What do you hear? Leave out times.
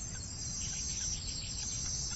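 Reedbed ambience.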